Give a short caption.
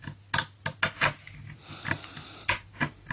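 Blade trimming the edge of patterned decoupage paper: irregular small clicks and ticks, with a few short scratchy strokes of the blade through the paper.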